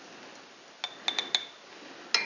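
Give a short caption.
A metal spoon clinking against a stainless steel bowl and a small glass jar as dry furikake is spooned into the jar. The clinks are light and scattered.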